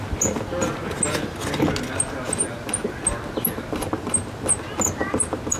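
Phillips screwdriver backing out a mounting screw of an old porch light fixture: a scatter of light irregular clicks and scrapes. Short high chirps repeat in the background.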